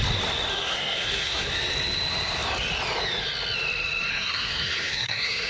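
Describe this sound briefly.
Self-driving RC car's electric drive motor whining as the car drives, its pitch repeatedly rising and falling as the speed changes, over a low rumble of the tyres rolling on concrete.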